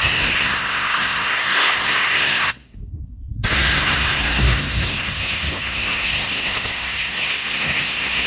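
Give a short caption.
Blue-Point gravity-fed blast gun hissing steadily as compressed air drives abrasive into the combustion chamber of a Ducati 900SS aluminium cylinder head.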